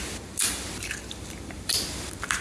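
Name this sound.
slime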